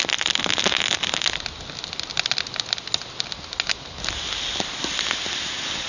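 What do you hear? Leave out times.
Wood campfire crackling and popping.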